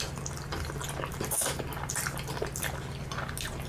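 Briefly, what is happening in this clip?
Close-miked eating sounds of steamed dumplings: bites, wet chewing and many sharp clicks, over a steady low hum.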